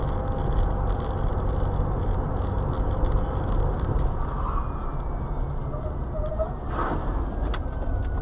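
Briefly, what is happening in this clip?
Steady road and engine rumble of a car travelling at highway speed, picked up by a dashcam microphone inside the cabin.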